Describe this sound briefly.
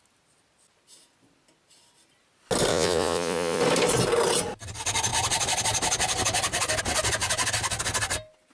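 Electric arc welding a fuel fitting into place: three long runs of steady hissing noise, each starting and stopping sharply.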